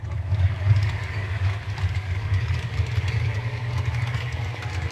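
Model train running on the layout: the small electric motor of a Hornby class 395 Hitachi model unit whirring steadily, with faint fine clicking of wheels on the track over a low, steady hum.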